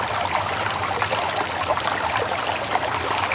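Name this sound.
running water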